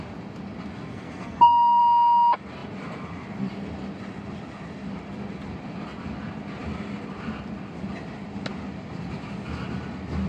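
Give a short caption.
Tank cars of a freight oil train rolling past, a steady rumble and clatter of wheels on rails.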